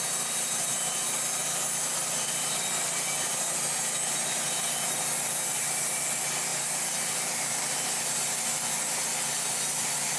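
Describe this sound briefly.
Wood-Mizer LT40 portable band sawmill cutting a Douglas fir piling: a steady hiss of the band blade in the wood over the running engine.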